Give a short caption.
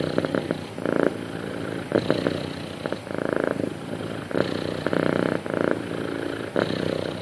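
Domestic cat purring steadily.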